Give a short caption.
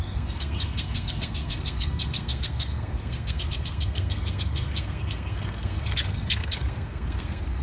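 House wren calling: repeated runs of rapid chattering notes, high-pitched, heard several times, over a steady low background rumble. This is the adult female calling from a perch away from the nest box to coax her chicks out to fledge.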